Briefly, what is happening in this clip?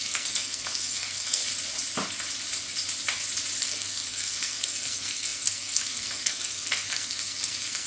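Sausages sizzling in bacon fat in a frying pan: a steady, quiet frying hiss.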